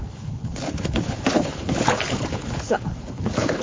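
Thin ice on a plastic water trough being broken up by a bare hand: irregular cracking and clicking with water sloshing, starting about a second in.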